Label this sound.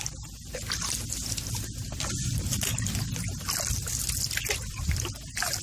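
canoe paddle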